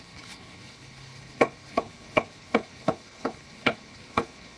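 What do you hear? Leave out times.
Knife chopping carrot on a wooden cutting board.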